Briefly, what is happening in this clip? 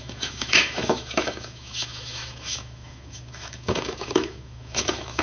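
Paper and card packaging being handled and unfolded: rustling and crinkling with scattered sharp ticks and taps.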